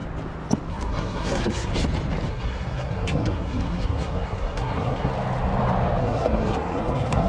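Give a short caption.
Wind rumbling on the microphone.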